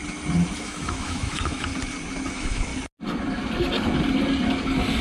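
Steady low hum of aquarium pump and filter equipment over a faint wash of moving water, with a few light ticks and a brief moment of total silence about three seconds in.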